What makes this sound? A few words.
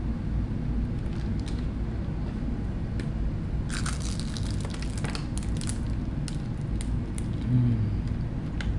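eating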